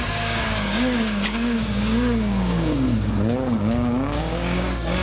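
Rally car engine revving hard, its pitch weaving up and down, then dipping sharply several times about three seconds in as it brakes and downshifts into a tight bend, and rising again near the end as it accelerates away, with tyres squealing.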